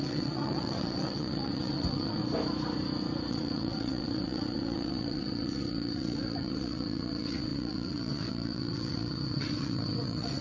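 Night ambience: a steady, unbroken high-pitched trill of crickets over a low steady hum, with faint distant voices.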